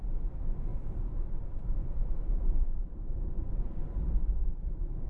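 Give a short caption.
Renault Rafale E-Tech full hybrid driving on the road: a steady rumble of road, tyre and powertrain noise.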